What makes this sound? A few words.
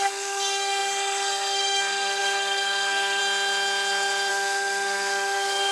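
router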